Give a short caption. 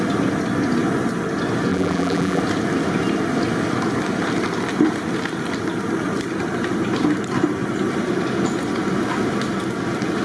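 Batch of cut potato sticks deep-frying in a full iron kadai of hot oil: a steady, dense sizzle and bubbling.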